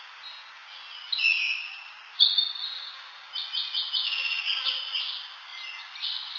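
Tiny shrew squeaking and twittering while handled: faint, high-pitched chirps, with short calls about one and a half seconds in and rapid trilled squeaks from about three and a half seconds.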